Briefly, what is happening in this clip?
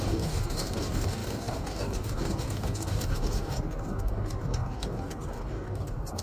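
Steady low rumble of a car idling, heard from inside the cabin, with repeated crackling and clicking from a clear plastic clamshell salad container being handled and eaten from.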